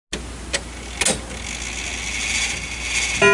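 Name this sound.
clock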